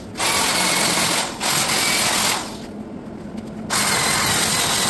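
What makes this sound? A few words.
MIG welder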